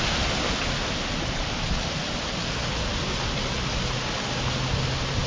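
Water rushing through a canal lock gate: a steady, even rush.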